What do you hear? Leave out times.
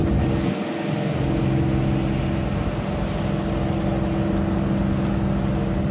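Passenger boat's engine running steadily as it motors past across the harbour.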